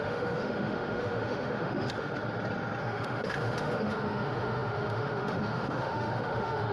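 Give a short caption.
Belt-driven wood chipper running with a steady whine.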